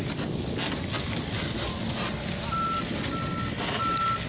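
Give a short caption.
Komatsu PC45MR mini excavator's diesel engine running steadily under load while it digs and swings, with scattered knocks of soil and bucket.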